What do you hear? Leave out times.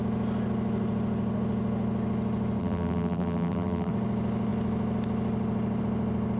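Fishing boat's engine running steadily, a constant low hum with no change in pitch or loudness.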